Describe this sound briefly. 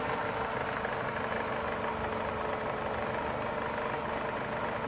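1998 Mercedes-Benz petrol engine idling steadily.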